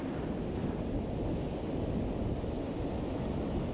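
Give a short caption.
Ocean surf breaking and washing up a sandy beach, a steady roar with wind buffeting the microphone.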